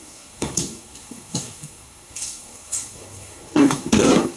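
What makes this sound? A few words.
mixer grinder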